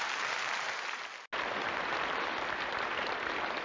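Audience applauding, an even patter of many hands clapping. A little under one and a half seconds in it cuts out abruptly for an instant and resumes.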